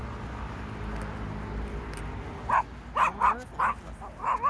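A small dog barks six times in quick succession, short high yaps in two clusters over the last two seconds, after a low steady rumble.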